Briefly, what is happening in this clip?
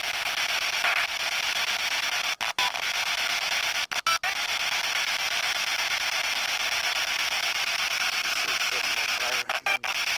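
Steady radio static hiss, cut a few times by brief dropouts to silence, with faint fragments of voice showing through now and then.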